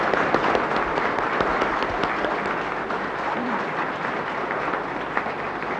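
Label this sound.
audience applause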